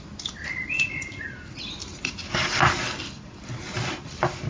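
Wooden spatula spreading crushed tomatoes over a raw pastry base in a tart tin: soft wet scraping and a few light taps against the tin, the sharpest about three seconds in. A few high chirps come near the start.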